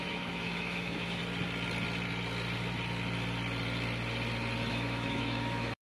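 1985 International tractor's diesel engine running steadily while it pulls a rotavator through the soil, a constant low engine note that cuts off abruptly near the end.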